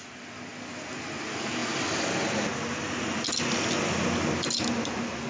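A passing motor vehicle's engine noise swells over the first couple of seconds and holds. Two sharp metallic clinks of a spanner fitting a motorcycle spark plug come about three and a half and nearly five seconds in.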